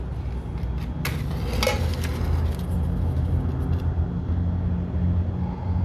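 A wooden match struck, a short sharp scrape and flare about one and a half seconds in, over a steady low hum of outdoor background noise.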